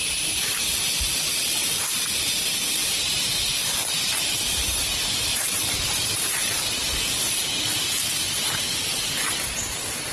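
Steady high-pitched drone of forest insects, with irregular crunches of footsteps on leaf litter every second or two.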